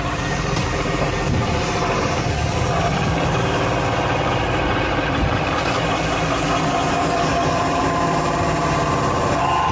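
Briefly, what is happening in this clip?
NAVAC cordless electric flaring tool running as it forms a flare on 1/4-inch copper refrigerant line.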